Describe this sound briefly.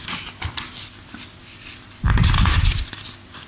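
Magazine pages being turned and handled: soft paper rustles.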